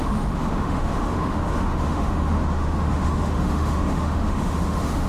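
Steady road and engine noise of a moving car heard from inside the cabin: a low rumble that grows a little stronger in the middle.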